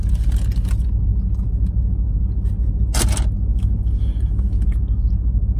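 Steady low rumble of a parked car's running engine, heard inside the cabin, while a man chews a bite of hot dog. A short rustle or crunch comes a little past halfway.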